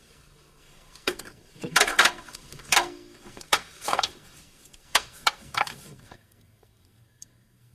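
Irregular metallic clicks, taps and scrapes as an M6 bolt with a star washer and a ground-wire ring terminal is fitted and screwed into a threaded hole in the car's engine bay. The clicks come in a loose run and stop about six seconds in.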